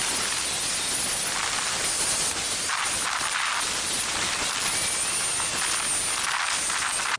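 Handheld electric belt sander running on weathered timber: a steady high whine with the rasp of the belt on the wood, louder in a few short stretches. The sound stops abruptly near the end.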